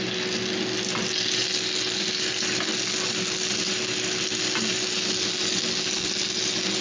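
Cassava egg balls frying in shallow hot oil in a nonstick pan: a steady sizzle that grows a little louder about a second in. A few faint clicks come from the metal spoon turning them against the pan.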